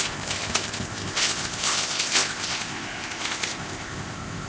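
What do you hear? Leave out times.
Large fabric shears cutting through a thin plastic (nylon) bag, showing how sharp the blades are, with crinkling and rustling in several irregular bursts. A steady low hum runs underneath.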